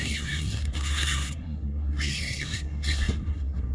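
Shimano Calcutta Conquest BFS baitcasting reel being cranked under the load of a hooked fish: a whirring of the gears in several bursts, with a wavering pitch, broken by short pauses in the winding.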